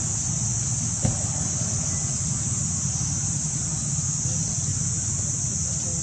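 Steady high-pitched insect chorus, like cicadas or crickets, over a low steady hum, with a single sharp tick about a second in.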